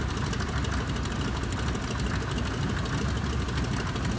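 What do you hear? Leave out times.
Both radial engines of a PBY Catalina running steadily, a deep drone heard from inside the cockpit, with the port engine on a newly fitted carburettor.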